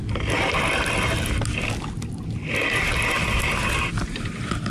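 Spinning reel being cranked in two spells, a fast ticking whir, as a hooked fish is reeled in against a bent rod. A few sharp clicks come near the end, over a steady low rumble.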